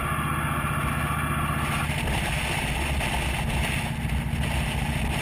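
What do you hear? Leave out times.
A motorcycle engine running steadily at road speed, heard from on the bike, with wind rushing past.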